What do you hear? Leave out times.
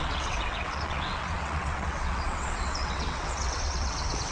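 Woodland birds singing short high trills and chirps now and then, over a steady low rumble and hiss of outdoor ambience.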